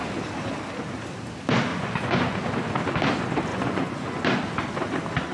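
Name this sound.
fireworks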